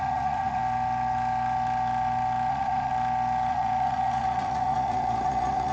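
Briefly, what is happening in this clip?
Oil-lubricated vacuum pump running steadily, a loud hum with a strong high whine, pulling the air out of a resin degassing chamber.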